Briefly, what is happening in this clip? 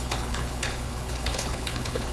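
Computer keyboard typing: irregular, scattered key clicks as a word is typed, over a steady low electrical hum.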